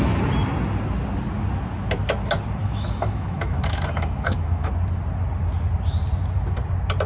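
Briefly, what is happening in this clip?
Scattered light clicks and taps of hand work on small parts and screws, over a steady low hum.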